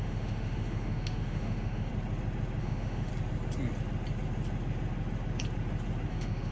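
Semi-truck's diesel engine idling: a steady low rumble, heard inside the cab.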